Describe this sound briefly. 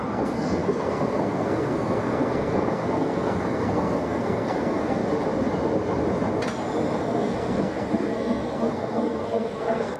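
Southeastern electric multiple-unit trains running close by along the platform: a steady, loud rumble of wheels on rail, with scattered clicks and a faint high whine.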